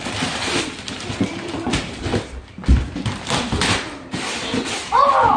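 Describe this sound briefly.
Gift-wrapping paper being ripped and crumpled in long, irregular tearing rustles.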